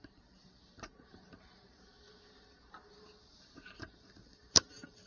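Close handling noise of a small camera: scattered light clicks and taps, with one sharp click about four and a half seconds in, over a faint high-pitched hiss.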